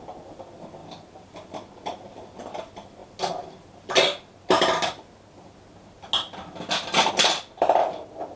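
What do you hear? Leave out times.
Small plastic balls rolling and clattering through a plastic block marble run, in several bursts of rattling clacks as they run along the track and drop through the chutes.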